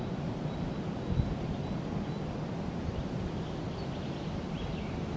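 Wind blowing steadily through riverside trees and reeds, an even rushing hiss, with a brief low gust buffeting the microphone about a second in.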